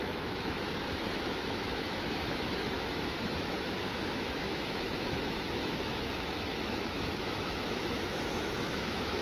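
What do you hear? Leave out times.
Shallow river running fast over rocks and through small rapids: a steady, even rush and babble of water.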